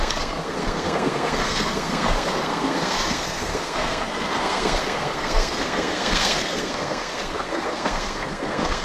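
Shallow river current rushing and rippling steadily over a stony riffle.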